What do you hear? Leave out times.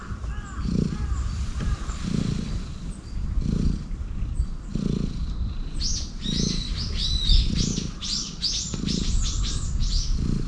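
Domestic cat purring steadily on a lap, close to the microphone.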